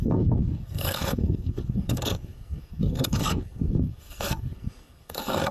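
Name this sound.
snow scraping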